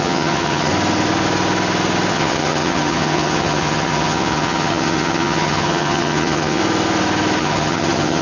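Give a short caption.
Grip 13 hp single-cylinder petrol generator engine running steadily.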